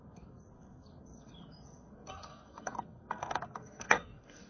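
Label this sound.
lamp handling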